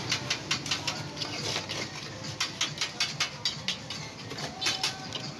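Steel mason's trowel clinking and scraping against hollow concrete blocks while mortar is spread along the top of the wall: a run of sharp clinks, several a second, easing off near the end.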